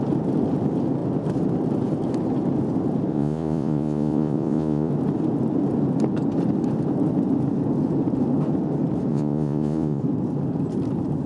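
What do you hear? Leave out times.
Cabin noise of an Airbus A340-300 landing: a loud steady rumble of airflow, engines and landing gear as it touches down and rolls out.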